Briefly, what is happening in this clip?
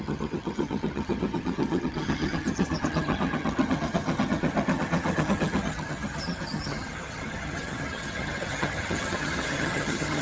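Double-headed steam locomotives, led by 41312, an Ivatt 2-6-2 tank engine, chuffing in a steady rhythm as they work up the line.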